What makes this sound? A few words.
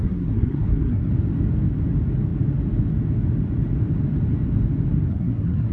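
jet engine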